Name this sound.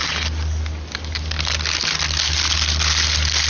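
paper wrapping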